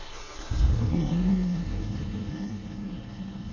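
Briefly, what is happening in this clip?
A Mazda 3 fitted with an aftermarket cat-back exhaust and a K&N intake filter is started, heard from inside the cabin. A few clicks and a brief crank come first.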